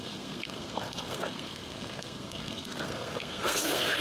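A few faint clicks of a spoon against a bowl, then near the end a loud slurp, under a second long, of broth being sucked from a spoon while eating.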